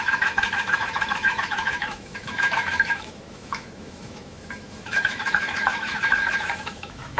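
Hot water sloshing inside a closed stainless-steel food thermos as it is tipped and shaken to preheat it, with a ringing tone through the sloshing. It comes in two bouts with a short pause near the middle.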